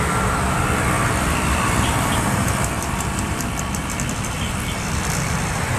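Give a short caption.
Steady road traffic noise with a low rumble.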